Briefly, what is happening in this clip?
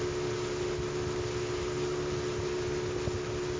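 Yamaha 40 hp two-stroke outboard motor running steadily at constant throttle while the boat cruises: a loud, even drone holding one pitch.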